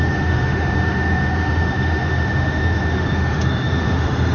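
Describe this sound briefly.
Cabin noise inside a turbine helicopter in flight: a steady, loud drone of engines and rotor with several fixed high whine tones above it.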